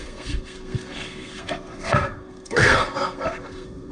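Gloved hands working a smoked beef rib on a wooden cutting board, the bone pulling cleanly out of the meat with soft wet rubbing and tearing sounds, a sharp tick about two seconds in and a louder rustle just before three. The bone slides free easily, a sign that the rib is cooked tender.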